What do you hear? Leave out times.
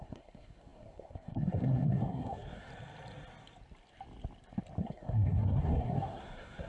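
Diver breathing through a regulator underwater.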